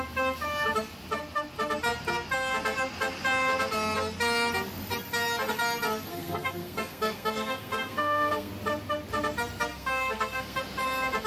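Edited truck air horn playing a fast tune of short pitched notes that change several times a second, over the low rumble of passing diesel trucks. A brief whooshing sweep comes near the end.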